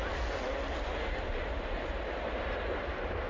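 Steady low rumbling roar with no breaks: wind buffeting the phone's microphone over the roar of an erupting lava fountain.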